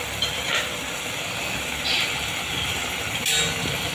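Eggplant bharta sizzling gently in a clay pot over a low flame, a steady soft hiss. A faint click comes under a second in and a sharp click near the end.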